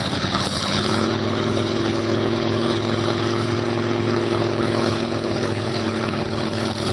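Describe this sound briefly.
Engine of a lifted pickup truck on tractor tires running under load as it wades through a flooded mud pit, over a steady rush of churned water.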